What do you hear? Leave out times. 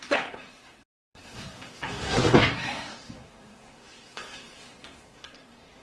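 Handling noise from a small plastic speaker and its cable on a tabletop.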